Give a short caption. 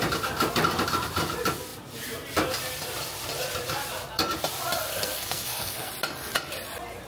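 Metal ladle scraping and clanking against a wok while fried rice sizzles, being stir-fried and tossed.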